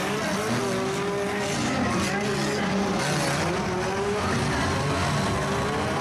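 Several dirt-track stock cars' engines running and revving as they slide through a turn on the dirt oval. Their overlapping pitches rise and fall over a constant rush of noise.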